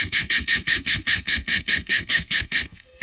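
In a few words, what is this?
airsoft gun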